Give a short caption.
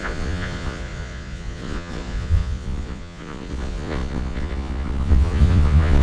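Mountain bike moving along a trail: wind buffeting the microphone over a steady low rumble, with scattered clicks and rattles from the bike.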